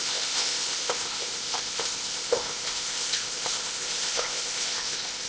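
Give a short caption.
Stir-frying in a nonstick wok: a steady sizzle of shrimp, Chinese sausage and vegetables frying, with irregular clicks and scrapes of a spatula against the pan.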